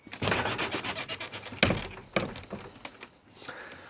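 Rubbing and rustling of someone moving close past a wooden greenhouse frame, with a sharp knock about two seconds in and a few lighter clicks after.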